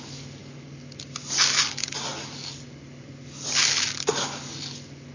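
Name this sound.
pouring rice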